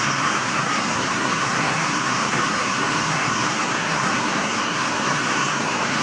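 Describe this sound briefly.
Small-engine-driven rice thresher running steadily while rice stalks are fed into its threshing drum.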